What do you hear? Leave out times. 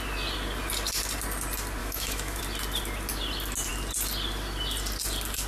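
Hard-boiled egg being peeled by hand: irregular small clicks and crackles as the shell cracks and comes away, over a steady low hum.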